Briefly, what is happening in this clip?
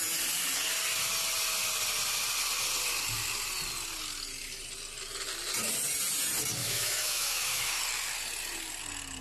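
Small angle grinder cutting through the steel back plate between a car's boot and cabin.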